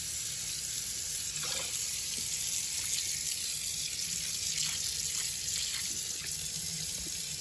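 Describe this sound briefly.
Tap water running steadily into a sink and splashing over raw pork ribs and ribeye steaks as they are rinsed.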